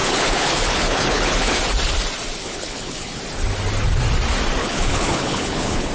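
Ocean surf breaking and washing up a beach, swelling about half a second in and again around three and a half seconds in, with a low rumble underneath.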